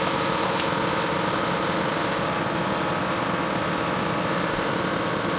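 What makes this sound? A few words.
air tool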